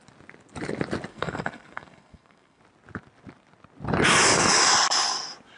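A man breathing hard during a slow stretch: a softer breath about half a second in, then one long forceful exhale about three and a half seconds in, lasting about a second and a half, as his arms come back down from overhead.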